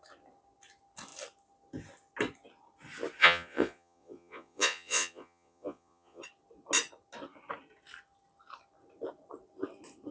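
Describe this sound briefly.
Hands tearing and picking apart a crisp fried tilapia over a plate, with the fish and fingers knocking on the plate and close-up chewing: an irregular scatter of sharp crunches, crackles and clicks. A faint steady tone sits underneath.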